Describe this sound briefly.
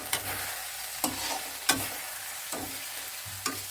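Spice paste sizzling in oil in a metal kadai as a metal spatula stirs and scrapes through it, with scattered clicks and knocks of the spatula against the pan. The masala is being fried down until the oil separates from it.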